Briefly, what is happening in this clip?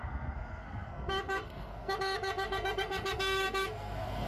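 Lorries and cars passing at speed.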